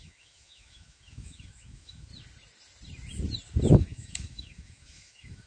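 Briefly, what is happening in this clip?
Small birds chirping, with many short, high calls scattered throughout. Under them run irregular low rumbles that come and go.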